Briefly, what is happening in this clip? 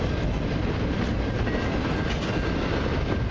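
Double-stack intermodal well cars loaded with containers rolling past close by: a steady rumble of steel wheels on rail that holds constant throughout.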